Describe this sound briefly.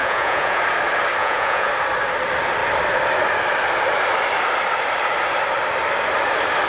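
Container freight train's wagons rolling past.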